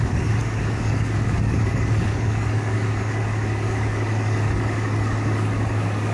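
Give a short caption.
A tractor engine running steadily as it drives through muddy floodwater, over the rush of the flowing water.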